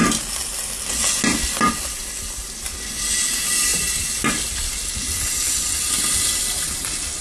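Steady sizzling of corn kernels toasting in hot oil for tostado, with four sharp clicks, two close together a little over a second in and one more about four and a half seconds in.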